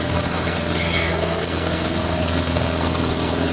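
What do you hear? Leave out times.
Farm tractors and a forage harvester running steadily during a maize silage harvest, a continuous diesel engine drone with a dense mechanical rush.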